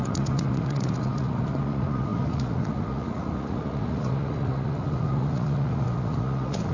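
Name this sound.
vehicle engine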